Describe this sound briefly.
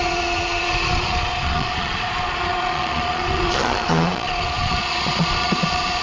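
Electric motor-driven shop machine running with a steady hum, with a few clanks and scrapes of metal against metal.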